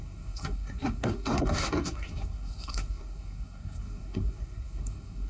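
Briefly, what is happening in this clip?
Close-miked eating of boiled lobster: chewing, and lobster shell crackling as it is cut with kitchen scissors and broken apart by hand.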